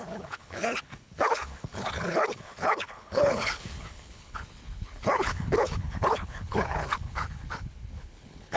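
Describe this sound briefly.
Hovawart dog barking repeatedly in quick runs of short barks while fighting wild boar.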